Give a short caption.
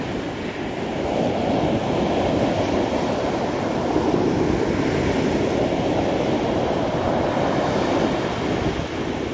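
Sea surf breaking and washing up a dark sand beach.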